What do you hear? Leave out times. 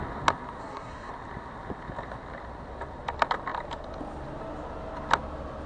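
City street traffic noise heard from a moving bicycle, steady throughout.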